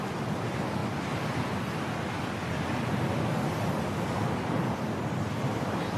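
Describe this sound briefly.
Strong snowstorm wind blowing in a steady rush, with most of its weight in a low rumble.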